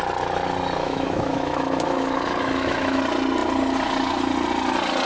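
A steady engine drone made of several even tones.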